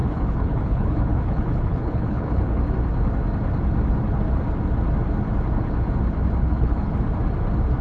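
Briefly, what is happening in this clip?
The fishing boat's engine running steadily beside the engine room: a constant low rumble with an even hum.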